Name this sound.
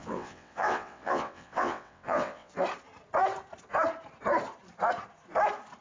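dog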